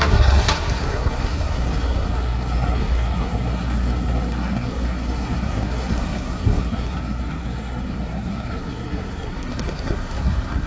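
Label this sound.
diesel engine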